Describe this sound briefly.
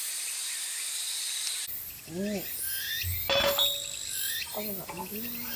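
Insects calling at a campsite.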